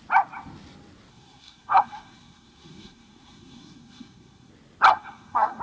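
Small Maltese dog barking: single barks about half a second and one and a half seconds in, then a quick run of three near the end. It is barking at thunder.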